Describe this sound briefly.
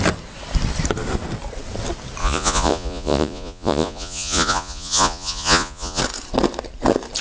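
Hard clear ice being chewed: a dense, irregular run of sharp crunches and cracks.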